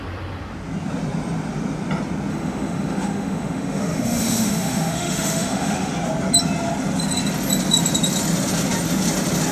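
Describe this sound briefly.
SBB Re 421 electric locomotive and its passenger coaches running past close by.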